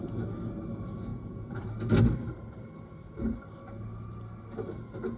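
Automated side-loader arm of a Mack garbage truck gripping a plastic wheeled garbage bin and lifting it, over the truck's steady engine hum. A loud clunk about two seconds in, a second knock about a second later, and lighter knocks near the end as the bin rises.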